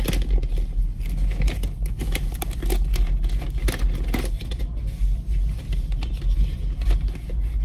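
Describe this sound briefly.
Clear plastic packaging bags crinkling and rustling as they are handled, a steady run of small irregular crackles.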